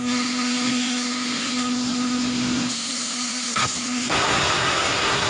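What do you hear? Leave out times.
Egg tray making machinery running: a steady motor hum with a constant tone and an airy, suction-like hiss.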